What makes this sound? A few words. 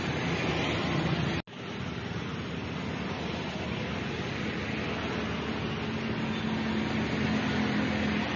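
traffic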